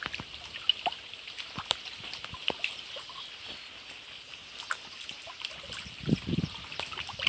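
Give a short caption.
Small waves lapping and trickling against shoreline rocks, with many small splashes and drips.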